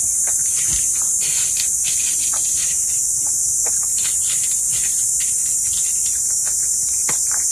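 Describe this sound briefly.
A cat eating dry kibble from a shallow wooden dish: quiet, irregular crunches and clicks of chewing, over a steady high hiss.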